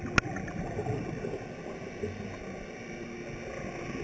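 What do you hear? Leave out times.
Underwater sound of a scuba dive: surges of bubbling from a diver's regulator exhalations with scattered sharp clicks.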